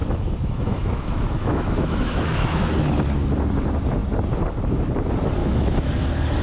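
Wind buffeting the microphone of a rider on a moving motorcycle, with the engine's steady drone underneath.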